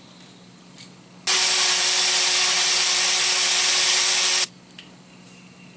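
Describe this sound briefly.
Cordless drill boring a pilot hole for a wood screw into a wooden cross brace.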